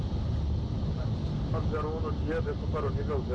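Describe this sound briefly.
Steady, loud rumble of an Airbus airliner's flight deck in flight: airflow and engine noise.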